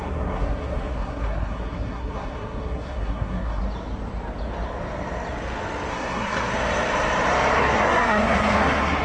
Berlin: Vermessungspunkt Friedelstraße / Maybachufer - Klangvermessung Kreuzkölln ::: 10.06.2011 ::: 18:59
10 June 2011, 18:59